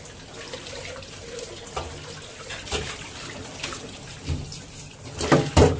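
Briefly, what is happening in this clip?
Tap water running and splashing into a stainless steel kitchen sink as metal pots are rinsed under it.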